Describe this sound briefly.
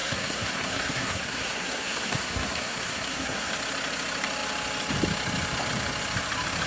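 Land Rover Discovery's engine running at idle as the off-roader crawls slowly down a rock step.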